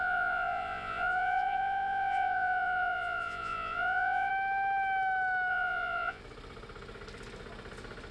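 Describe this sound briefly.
A siren wailing.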